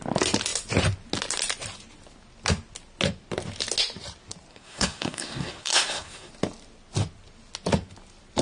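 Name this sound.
slime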